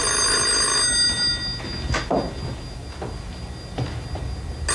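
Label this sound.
telephone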